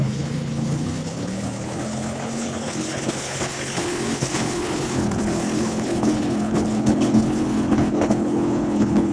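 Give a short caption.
A Jeep's engine at high revs as it churns through deep mud.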